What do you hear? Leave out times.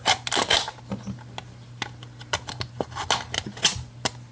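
Thin aluminium soda can being cut with a utility knife.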